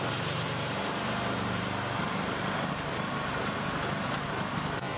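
Riding lawn mower's small engine running steadily while the mower is driven, loud and close.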